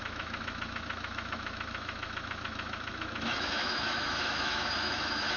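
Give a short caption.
Off-road vehicle engine running with a fast, even clatter.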